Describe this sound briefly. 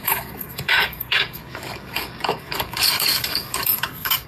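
Irregular small metallic clicks and light scrapes as fingers unscrew the four screws holding the burr plate under a Wug2-83a coffee grinder's burr chamber; the grinder's motor is not running.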